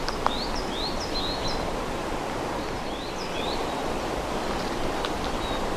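Footsteps rustling over needles and twigs on a forest floor, with a few sharp ticks near the end. A small songbird sings two quick runs of short rising chirps, one near the start and one about three seconds in.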